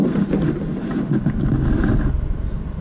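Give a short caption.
Handling noise from a cardboard box and its paper lining as baseball caps are lifted out and put back: rustling with a few sharp taps and knocks.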